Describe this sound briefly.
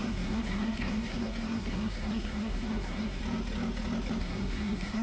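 BMW B58 turbocharged inline-six idling through a straight downpipe with no catalytic converter, its note steady throughout. It is running on a standalone ECU that is not yet tuned and does not yet run it properly.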